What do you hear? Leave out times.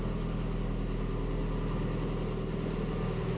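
VW Golf engine running steadily at a standstill.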